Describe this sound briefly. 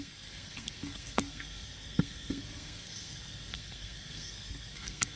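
Insects buzzing steadily in a high, even drone.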